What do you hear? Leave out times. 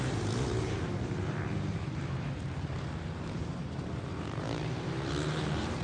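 Several supermoto racing motorcycles' engines revving around the dirt section of the track, overlapping engine notes rising and falling as the riders accelerate and back off.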